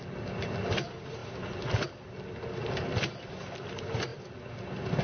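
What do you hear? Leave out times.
Automatic wrap-around bottle labeling machine running.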